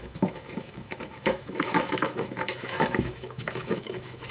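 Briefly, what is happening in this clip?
Handling noise from a cordless drill being taken apart by gloved hands: irregular clicks, scrapes and small knocks of plastic and metal parts as the switch wiring is worked loose and the motor is pulled from the gearbox.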